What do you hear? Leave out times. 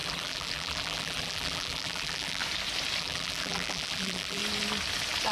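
Battered shrimp deep-frying in a pan of hot oil, with steady sizzling throughout.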